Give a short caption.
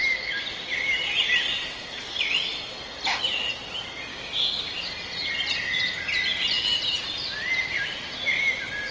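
Small songbirds singing in chorus: short chirps and slurred whistled phrases from several birds.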